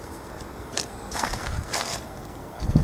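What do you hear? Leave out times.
Footsteps and rustling of a person walking down a garden with a handheld camera, over a steady low background noise.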